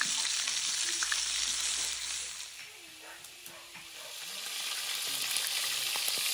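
Pork searing in hot oil in an aluminium pot: a steady frying sizzle as the meat browns. It dips quieter for a couple of seconds midway, then rises again.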